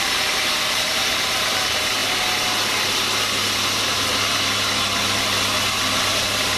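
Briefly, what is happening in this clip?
Vertical band sawmill running steadily while its blade saws a small-leaf acacia log on the carriage: an even machine noise with a faint high tone running through it.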